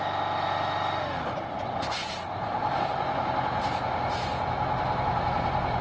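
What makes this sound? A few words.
truck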